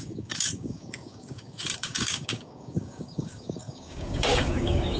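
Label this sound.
rifle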